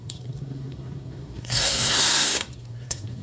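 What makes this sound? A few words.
cordless drill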